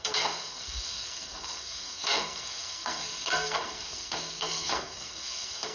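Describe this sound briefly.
Vegetables stir-frying on a high flame in a kadai: a steel spatula scrapes and knocks against the pan in irregular strokes while the oil sizzles.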